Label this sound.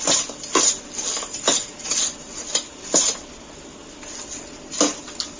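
spoon and bowl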